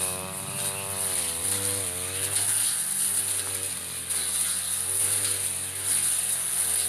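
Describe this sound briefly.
Backpack brush cutter's small engine running hard.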